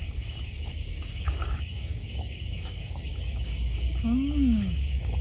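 A steady, high-pitched chorus of night insects, with a brief hummed 'mm' that rises and falls in pitch about four seconds in.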